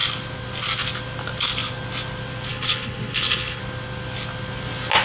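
A sequin and glitter shaker mix rattling in a small plastic jar shaken by hand, in several short bursts, with one sharp click near the end.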